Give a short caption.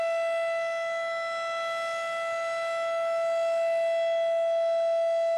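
Federal Signal RSH-10A Thunderbeam tornado siren sounding its Alert signal: one steady, very loud tone that holds its pitch. The sound swells and fades slowly as the slanted reflector disc turns inside the mesh cylinder.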